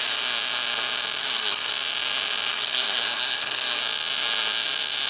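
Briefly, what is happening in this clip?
MIG welding arc laying a continuous pull weld on a quarter-inch mild steel T-joint: a steady, even hiss with no breaks.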